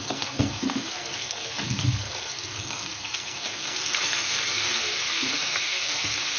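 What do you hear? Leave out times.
Marinated chicken breast pieces shallow-frying in hot oil in a frying pan: a steady sizzle.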